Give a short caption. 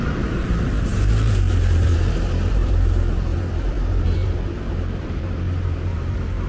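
Road traffic: cars driving past over a steady low rumble.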